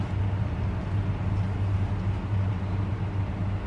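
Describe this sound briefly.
Train running at speed: a steady low hum and rumble.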